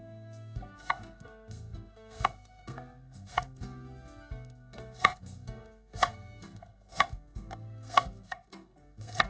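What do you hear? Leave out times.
Kitchen knife cutting through daikon radish onto a cutting board.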